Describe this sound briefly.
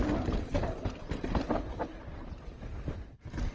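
Mountain bike descending a rough dirt forest trail: a continuous rumble of tyres over dirt and roots with wind on the microphone, broken by frequent knocks and rattles of the bike over bumps.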